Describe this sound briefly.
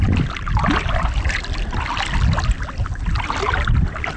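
Small waves lapping and slapping against the plastic hull of a sit-on-top fishing kayak (Ocean Kayak Prowler 13) at sea, rising and falling irregularly.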